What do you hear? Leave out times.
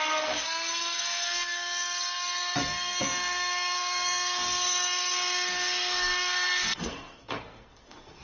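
Corded oscillating multi-tool with a wood blade cutting into the wooden cabinet panel.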